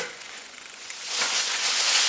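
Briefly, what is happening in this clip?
Plastic packaging bags crinkling and rustling as they are handled.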